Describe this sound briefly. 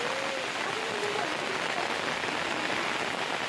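Steady rain falling on the surface.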